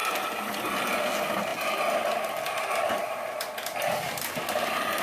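Small electric motor of a child's ride-on toy quad whirring steadily as it moves across a wooden floor, with light clicks and a brief louder swell about three and a half seconds in.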